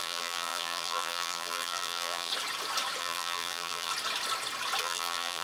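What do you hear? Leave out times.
Water running in a sewer beneath a street grate: a steady rushing with fine trickling and splashing.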